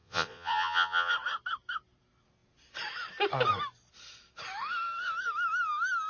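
High-pitched whimpering voice: short squeaky cries, a falling squeal, then a long wavering wail for about two seconds near the end.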